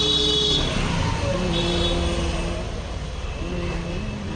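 Street traffic with vehicle horns sounding: one long horn blast in the first second, then fainter held horn tones over a steady traffic rumble.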